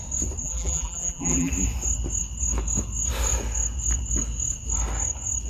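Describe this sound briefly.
Crickets chirping in a steady, rapidly pulsing high-pitched trill. Irregular scuffs and swishes of a person moving through kicks come and go over it.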